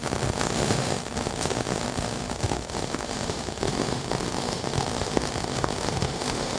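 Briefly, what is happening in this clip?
Flux-core wire-feed welding arc crackling steadily during a fill pass on pipe.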